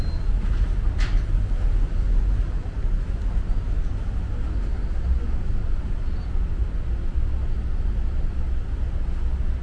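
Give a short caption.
Steady low rumble of background noise, like traffic or wind on the microphone.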